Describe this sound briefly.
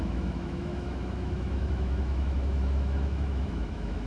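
City bus running at speed, heard from inside the passenger cabin: a heavy low rumble of engine and road, with a faint whine slowly rising in pitch as the bus gathers speed.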